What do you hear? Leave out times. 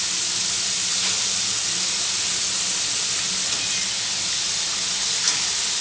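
Oil sizzling steadily as bow-tie pieces of maida dough (shankarpali) deep-fry in a steel kadai, with a light tap late on.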